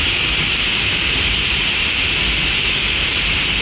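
Steady cockpit noise inside a taxiing Boeing 777: an even hiss with a low rumble underneath.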